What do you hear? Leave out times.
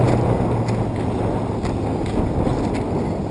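Wind rumbling on the microphone over the faint running of radio-controlled 2WD short-course trucks racing on a dirt track.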